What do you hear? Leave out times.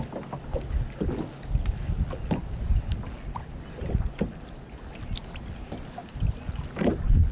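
Choppy lake water slapping against an aluminum boat hull in irregular knocks and splashes, with wind buffeting the microphone.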